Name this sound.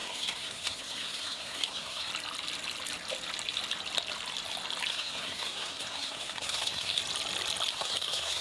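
running water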